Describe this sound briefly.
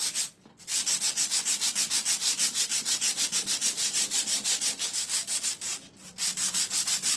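Sandpaper held flat under the fingers, scrubbed back and forth across a refrigerator's painted top in quick, rhythmic strokes to scuff down the old paint. It comes in long runs broken by a few short pauses.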